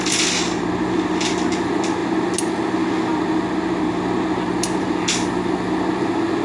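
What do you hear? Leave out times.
JCB backhoe loader's diesel engine running steadily under working load as the rear backhoe digs soil.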